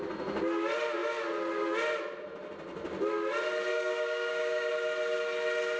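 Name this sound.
steam whistle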